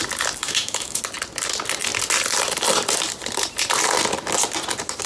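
Trading-card pack wrappers crinkling and tearing as a pack is opened and the cards are handled: a run of crackly rustles, loudest about two and a half to four seconds in.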